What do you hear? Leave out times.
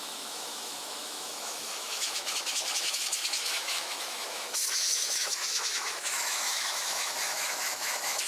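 High-velocity pet dryer blowing a steady hiss of air through a Great Pyrenees' thick coat, the hiss brightening and dulling as the nozzle is moved over the dog.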